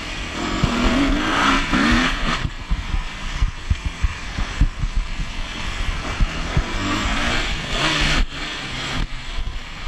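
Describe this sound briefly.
Yamaha YZ250F single-cylinder four-stroke motocross engine under hard riding, the revs climbing and dropping off again and again as the throttle is opened and shut through the turns. Many short knocks are heard from the bike over the rough track.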